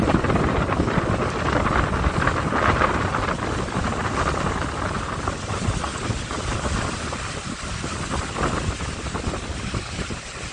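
Wind rushing over the microphone at an open car window, over the low rumble of the car driving along the road.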